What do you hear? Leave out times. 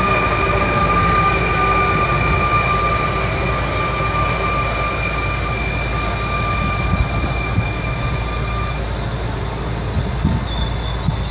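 A double-deck TER 2N NG electric multiple unit running slowly along the track, with a low rumble and a steady high whine at several pitches.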